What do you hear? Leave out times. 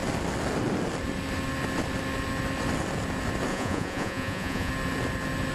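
Quanum Observer FPV plane's electric motor and propeller droning at a steady pitch in flight, with wind rushing over the onboard microphone.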